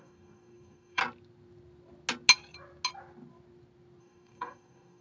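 A kitchen utensil clinking against a metal wok full of noodle soup: five sharp, irregular clinks, the loudest about two and a half seconds in.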